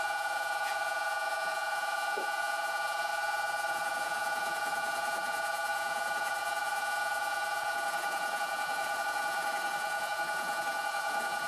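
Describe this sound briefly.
Vintage Karger metal lathe running under a turning cut, a steady whine of several pitches held throughout as the tool bit peels chips off a workpiece supported by a tailstock center.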